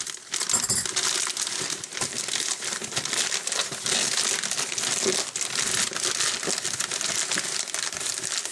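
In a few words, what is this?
parcel packaging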